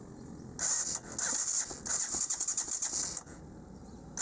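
Single-cylinder air-cooled motorcycle engine running, with two bursts of loud, rapid metallic clatter: one from about a second in to past the middle, and one near the end. Both the intake and exhaust tappets are loose, and metal filings have been found in the fresh oil, a sign of internal engine damage.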